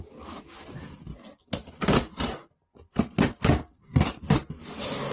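Packing tape being picked at and torn from a cardboard shipping box: a light scraping rustle, then several quick bursts of sharp crackling rips, ending in a longer tear.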